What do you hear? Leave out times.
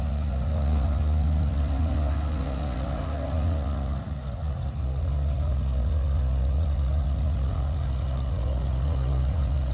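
Cessna crop-duster's piston engine and propeller running as the plane taxis.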